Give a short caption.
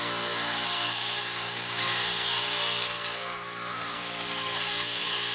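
Delta bench grinder running, with a coil-spring steel knife blade pressed against its spinning wheel: a steady motor hum under a harsh grinding hiss. The sound breaks off briefly a few times.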